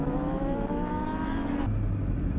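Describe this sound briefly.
Sportbike engine revved hard under acceleration.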